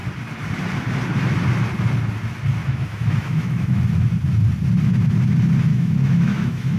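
Steady low rumble and hiss of room ambience in a large church, slowly growing louder.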